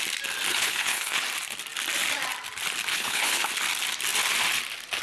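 Clear plastic wrapping crinkling as it is handled and pulled off a set of measuring cups, with a few sharp crackles.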